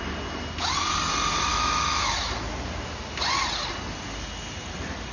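Electric motor of a powered stair-climbing hand truck whining as it works the load over a step: one whine that rises quickly and holds steady for about a second and a half, then a short second whine about a second later.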